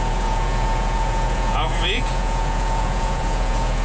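John Deere 5820 tractor's four-cylinder diesel engine running steadily at road speed, heard from inside the cab as a loud, even drone with a steady high whine over it.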